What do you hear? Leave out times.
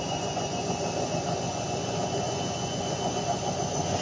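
Indesit front-loading washing machine running its spin cycle: a steady motor hum with a high whine that rises slowly in pitch as the drum spins up.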